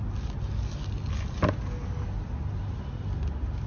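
Slime being pulled and stretched up out of a plastic tub, making faint wet clicks and small sticky pops, with one sharper pop a little under one and a half seconds in.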